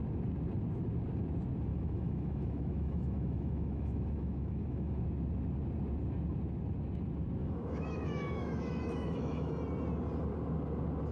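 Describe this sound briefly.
Cabin noise of an Airbus A320 in flight, heard from a window seat over the wing: a steady low roar of its CFM56 engines and the rushing airflow.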